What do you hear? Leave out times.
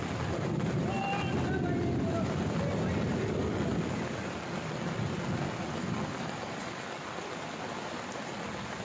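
Heavy rain pouring steadily.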